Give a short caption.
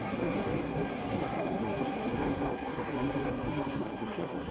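Barcelona Metro electric train pulling out of an underground station and running off down the tunnel: a rumble of wheels on rail with rapid clicking, under a steady electric whine.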